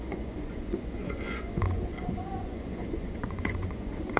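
Small clicks and taps from hands adjusting a stereo microscope on a workbench: a cluster about a second in, a quick run of about four clicks later, and a sharper single click near the end, over a steady low hum.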